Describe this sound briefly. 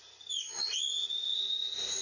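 Drill press running with a steady motor hum.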